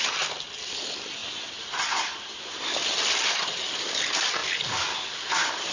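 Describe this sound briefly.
Matchbox Scorpion toy cars, each driven by a small electric motor, running laps on plastic track.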